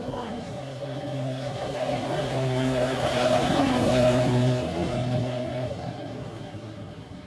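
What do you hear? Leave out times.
A motor vehicle driving past on the street.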